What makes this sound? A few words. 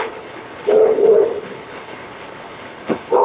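dog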